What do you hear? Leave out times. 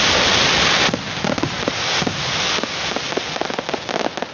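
Fireworks display: a dense, rapid run of aerial shell bursts, one bang overlapping the next with crackling between them.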